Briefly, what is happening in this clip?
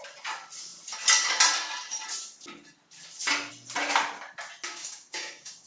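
Irregular metallic clinks and clanks of hand tools and bolts against a steel motorcycle frame as parts are unbolted and lifted off.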